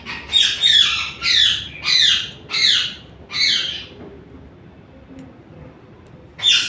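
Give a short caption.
A bird calling: a quick run of about six loud, high notes, each falling steeply in pitch.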